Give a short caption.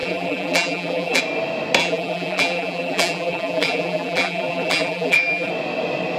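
Hammer blows on a red-hot railroad spike on a steel anvil, fullering under the spike's head.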